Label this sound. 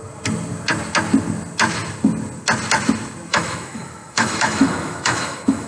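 resonator guitar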